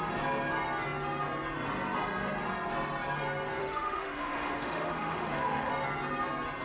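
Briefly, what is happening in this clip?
Change ringing on a heavy ring of twelve church bells (tenor 28-2-16 cwt, in C sharp), struck one after another in a continuous, even rhythm with their tones overlapping.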